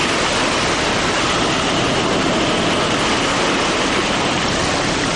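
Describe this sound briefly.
Ocean surf: a steady, unbroken rush of waves that starts and stops abruptly.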